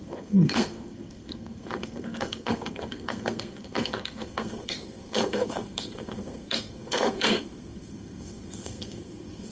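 Light, scattered clicks and taps from a hex driver working screws into a plastic RC car wing mount as the parts are handled, with a couple of louder knocks just under a second in and again around seven seconds in.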